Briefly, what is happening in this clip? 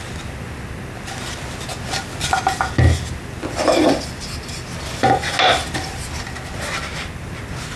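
Plywood jig, boards and small clamps being handled on a wooden workbench: scattered knocks, taps and clicks of wood on wood.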